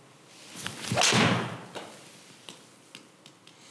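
A Mizuno MP20 MMC iron striking a golf ball, solidly struck: one sharp crack a little over a second in, after a brief swish, with a short ringing tail in the room.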